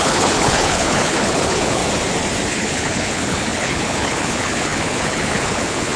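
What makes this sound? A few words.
waterfall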